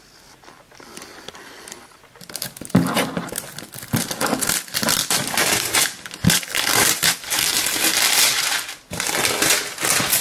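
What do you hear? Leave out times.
Clear plastic wrap crinkling and tearing as it is peeled off a cardboard box. The crackling comes in irregular spells, with two quieter pauses.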